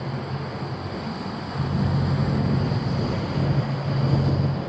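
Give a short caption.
Steady outdoor rumble with wind noise on the microphone.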